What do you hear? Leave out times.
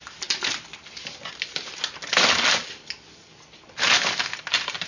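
Kitchen handling sounds: scattered clinks and clatters of utensils, a metal pot and dishes.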